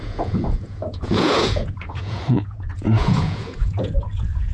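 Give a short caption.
Handling sounds in a small aluminium boat: a few sharp clicks and knocks as the Esky icebox lid is worked.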